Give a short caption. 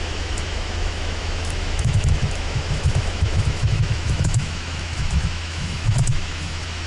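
Computer keyboard being typed on, faint.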